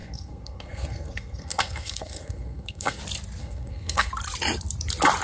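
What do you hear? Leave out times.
Bare feet kicking and swishing in shallow lake water: a handful of irregular small splashes and sloshes.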